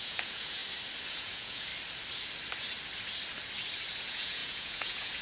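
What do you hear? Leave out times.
Outdoor insect chorus: a steady, high-pitched trill that keeps to one pitch and breaks off briefly now and then, with a few faint clicks scattered through it.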